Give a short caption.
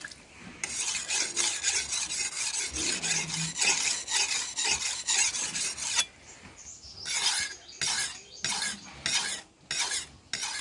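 Steel cleaver blade being stroked on a whetstone: a rasping scrape.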